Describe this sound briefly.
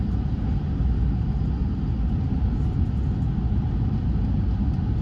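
Cabin noise of a Tohoku Shinkansen Hayabusa bullet train running at speed: a steady, loud rumble and rush from wheels, track and air.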